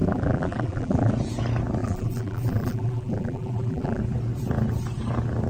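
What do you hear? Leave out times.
Kitten purring steadily and continuously.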